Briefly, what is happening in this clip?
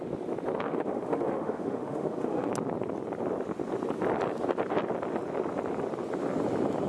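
Wind buffeting the microphone: a steady rushing noise with many small crackles.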